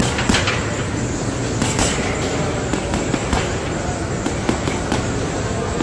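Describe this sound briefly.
Boxing gloves (Venum) punching solid, dense gym heavy bags.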